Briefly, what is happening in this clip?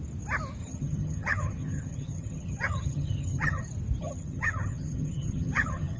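Grey francolin calling.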